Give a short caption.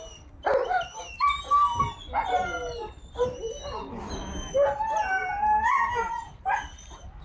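Puppy yipping and whining over and over in short, high, pitch-bending calls while it tugs at a toy.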